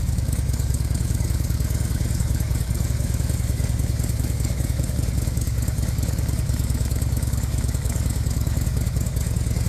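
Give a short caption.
Harley-Davidson Road King Screaming Eagle V-twin idling steadily through Tailgunner Gunship slip-on exhaust. One short knock comes late on.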